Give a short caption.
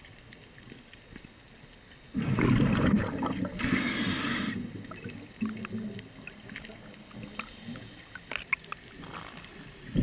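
A scuba diver breathing through a regulator underwater, heard through the GoPro's housing.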